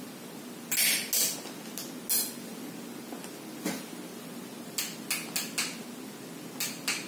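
Small plastic headlamp being handled and its switch clicked to turn the light on: about ten sharp clicks at irregular spacing, some in quick runs of two to four.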